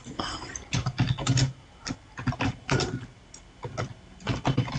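Keystrokes on a computer keyboard in irregular short bursts as a short terminal command is typed.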